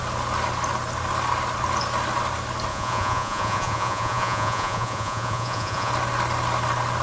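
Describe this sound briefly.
Aquarium filter running: a steady low hum with constant bubbling, trickling water.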